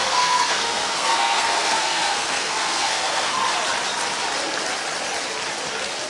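Congregation applauding steadily, with a few voices calling out over the clapping.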